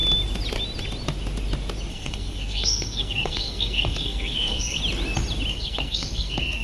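Small birds chirping and twittering, quietly, in quick rising and falling notes that grow busier from about two and a half seconds in, with faint scattered ticks underneath.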